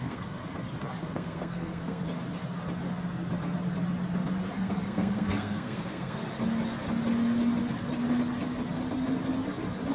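Vacuum excavator truck's diesel engine running as the truck drives off, its pitch climbing slowly in small steps.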